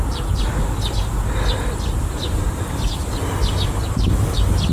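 Small birds chirping: many short, high, falling chirps, a few a second, over a steady low rumble. There is one sharp click right at the start.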